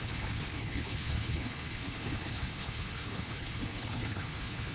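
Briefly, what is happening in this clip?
Water pouring in a steady stream from the spout of an instant electric geyser, a steady hiss.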